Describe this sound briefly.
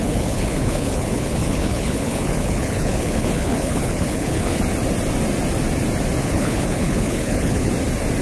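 Water pouring over a concrete river weir: a steady, even rush of cascading water.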